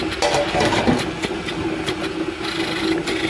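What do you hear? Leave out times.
Kitchen work sounds: metal utensils knocking and scraping against cooking pots, with water in a pot, in several short stretches.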